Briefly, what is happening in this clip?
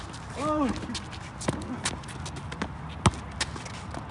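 A basketball bouncing on a concrete court, with players' feet shuffling and scuffing; the bounces are sharp and irregular.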